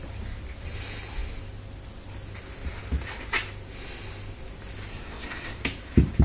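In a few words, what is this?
breathing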